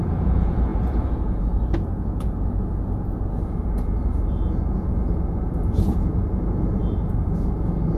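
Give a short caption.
Steady low rumble of vehicle engines in slow town traffic.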